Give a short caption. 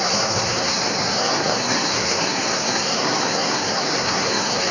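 Shaki waterfall pouring over its rock face: a steady, unbroken rush of falling water.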